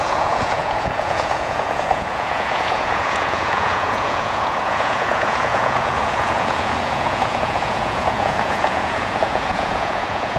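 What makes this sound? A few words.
jet engine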